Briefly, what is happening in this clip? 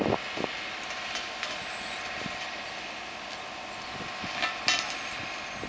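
A heavy diesel lorry engine running steadily, with louder rumbling bursts coming and going several times.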